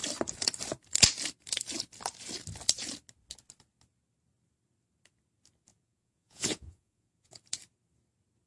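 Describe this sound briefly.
A large mass of slime being stretched and squished by hand, making sticky crackles and pops in quick clusters.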